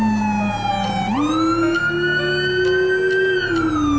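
Police vehicle siren in a slow wail. Its pitch falls slowly, sweeps up quickly about one and a half seconds in, holds high, and then falls again near the end.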